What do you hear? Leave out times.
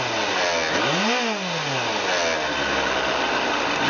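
2008 Yamaha FZ6's fuel-injected 600cc inline-four idling through its under-tail exhaust just after a button start.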